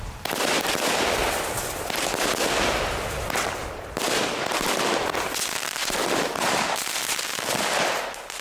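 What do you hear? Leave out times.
Consumer firework battery firing.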